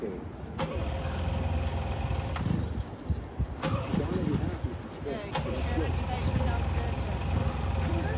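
A vehicle engine running with a steady low hum that sets in about half a second in, alongside faint distant voices and a few sharp clicks.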